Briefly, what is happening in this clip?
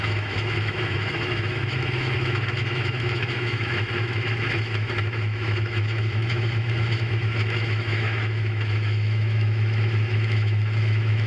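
Big-block V8 of a dirt-track modified heard from inside the cockpit, running at a low, nearly constant engine speed.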